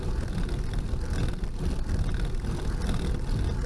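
Steady low rumble of wind buffeting the microphone of a bicycle-mounted camera, with road noise from the bike climbing slowly.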